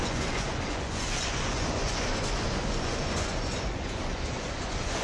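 Empty freight wagons rolling past at close range: steel wheels clattering over the rails in a steady, loud rumble.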